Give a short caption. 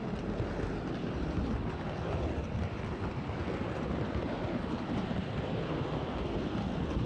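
Hornby OO-gauge model train running along the track, heard close up from on board: a steady rolling rattle with rapid wheel clicks on the rails.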